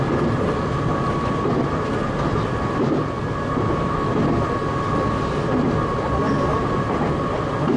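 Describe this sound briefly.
Nankai 6000 series electric train, heard aboard its motor car, running at a steady speed: a constant whine from the Mitsubishi traction motors and gears over the rumble of the wheels.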